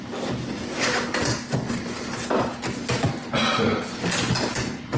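Contents of a cardboard product box being handled during unboxing: scattered light taps, scrapes and rustles as items are moved and lifted out, several quick ones in a cluster about three and a half seconds in.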